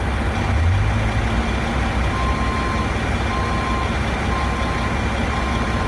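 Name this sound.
construction machinery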